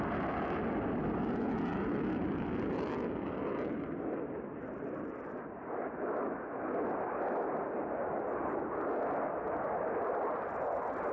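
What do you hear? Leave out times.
Mitsubishi F-2 fighter's single F110 turbofan jet engine, loud and continuous as the jet manoeuvres overhead in a display.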